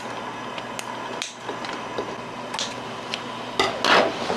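Kitchen scissors snipping dried shredded squid strips in a ceramic bowl: about six short, sharp snips at uneven intervals, then a louder, longer rustle about four seconds in.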